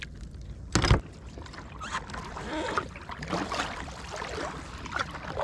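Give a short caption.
Gear rattling as it is handled, two sharp knocks.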